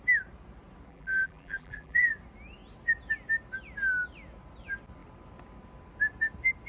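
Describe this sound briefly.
A person whistling at a cat: a run of short chirpy whistled notes, many sliding down in pitch.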